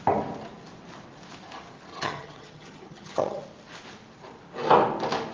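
A cast iron bathtub being shifted on wooden boards and rails to get it off a pallet. About four short knocks and scrapes come a second or two apart, the loudest near the end.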